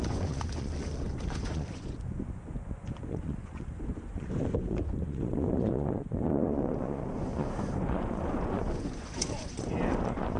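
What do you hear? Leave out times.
Steady, loud wind buffeting the camera microphone.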